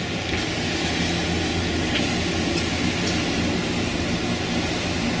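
Steady low drone of ship engines under a hiss of wind and rushing water, with a few faint ticks.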